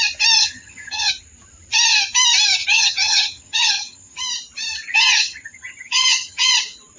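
Red-breasted parakeets (betet) calling: about sixteen short, arched notes repeated in irregular runs. A steady high insect whine runs behind them.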